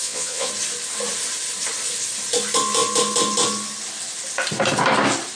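Chopped onions and garlic scraped off a cutting board into a pot of hot olive oil, frying under a steady sizzle. About two and a half seconds in comes a run of quick taps that ring on the metal pot, then near the end a loud burst of sizzling and scraping lasting about a second.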